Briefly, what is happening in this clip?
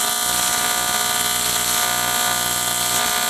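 TIG welding arc on aluminium.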